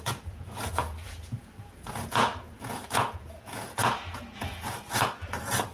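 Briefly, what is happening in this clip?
Kitchen knife slicing a red onion on a plastic cutting board.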